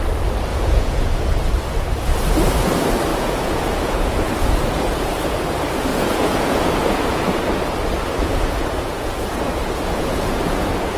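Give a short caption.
Sea waves washing onto a beach: a steady hiss of surf that swells several times as waves break and run up the shore.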